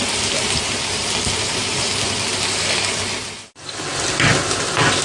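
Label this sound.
frying food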